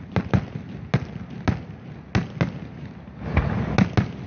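Aerial fireworks shells bursting: about ten sharp bangs, some in quick pairs, with a low rumble carrying on between them.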